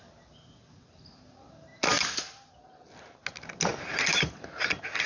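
A single shot from a Karma SLS .22 PCP air rifle about two seconds in, a sharp crack with a short tail. A quick series of metallic clicks and clacks follows as the side lever is worked to cycle the next pellet from the magazine.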